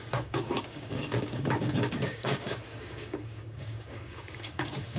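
Hand scraper scraping and knocking on a plastic toilet flange in short, irregular strokes and clicks, trimming old residue off to leave a clean surface for the new gasket. A low steady hum runs underneath.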